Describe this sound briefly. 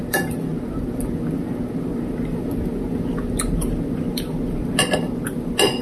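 Spoon clinking against a soup bowl while eating, a few sharp clinks in two clusters over a low steady background hum.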